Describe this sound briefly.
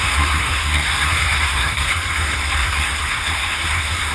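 Motorcycle riding at speed.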